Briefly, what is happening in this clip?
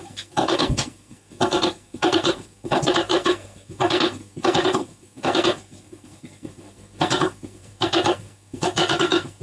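Knife chopping capsicum (bell pepper) into square pieces on a cutting board.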